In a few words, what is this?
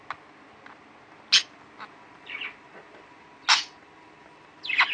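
budgie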